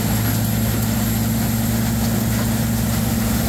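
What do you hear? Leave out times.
Rotochopper MP2 horizontal grinder running steadily at constant speed, its CAT C7 diesel engine droning while it grinds wood into mulch. A faint high steady whine runs over the drone.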